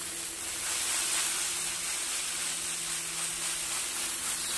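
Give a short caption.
Electric pedestal fan running, its air rushing in a steady hiss over a low motor hum, while flaxseed is poured from a metal bowl into the draught: winnowing the chaff from the seed.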